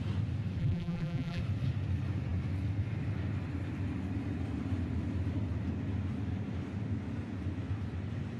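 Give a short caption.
Eas high-sided open freight wagons rolling past, their steel wheels making a steady low rumble on the rails.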